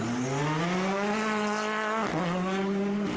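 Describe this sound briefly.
Rally car engine accelerating hard: its pitch dips.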